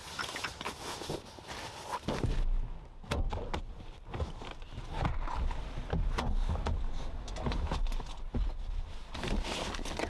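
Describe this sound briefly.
Rustling of fabric gear bags and bedding, with knocks and thumps as gear is shifted around in the Jeep's cargo area.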